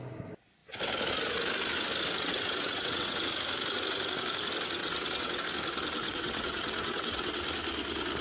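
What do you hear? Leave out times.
Balloon-driven 3D-printed oscillating-cylinder air motor running fast: a steady rapid clatter from the rocking cylinder and gears, with a hiss of air leaking from the motor.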